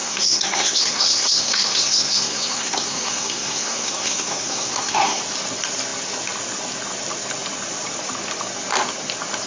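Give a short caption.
Sweet potato fries deep-frying in a small pot of oil.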